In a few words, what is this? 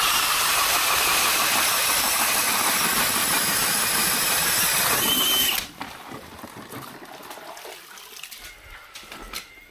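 ice auger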